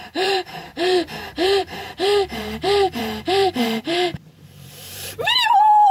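A girl's voice making a rhythmic run of about a dozen short, breathy voiced sounds, about three a second, each rising and falling in pitch. After a short pause near the end she holds one long high drawn-out "video!"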